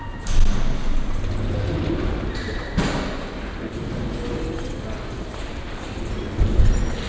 Poznan, Piatkowo district - PKO bank
(binaural) ambience of a specious hall where bank individual customers get their business handled. (sony d50 + luhd pm01bin)
Poznań, Poland, 21 September 2015, ~14:00